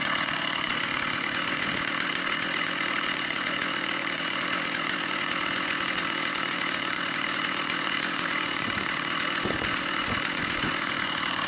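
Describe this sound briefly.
Stihl 064 two-stroke chainsaw running, mostly at idle.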